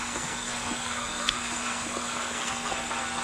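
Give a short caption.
A steady mechanical hum over an even hiss, with a few faint clicks and taps scattered through it.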